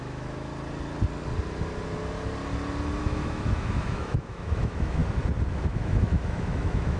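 Honda NT1100's 1084 cc parallel-twin engine accelerating, its note rising steadily for about four seconds. About four seconds in comes a brief dip as the dual-clutch gearbox changes up, and then wind rumble on the microphone grows as the speed builds.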